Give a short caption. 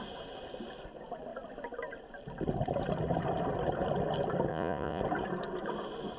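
Scuba diver breathing through a regulator underwater.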